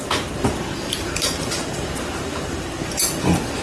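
Light metallic clicks and taps from the steel lid fittings and pressure gauge of a pressurized popcorn popper being turned in the hands and checked for tightness, a handful of scattered clicks with the sharpest near the end.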